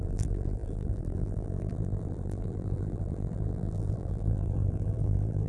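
Cabin noise inside a moving natural-gas-powered city bus: a steady low rumble of engine and road noise, with a few light clicks near the start.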